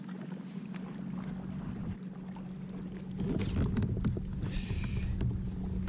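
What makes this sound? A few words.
wind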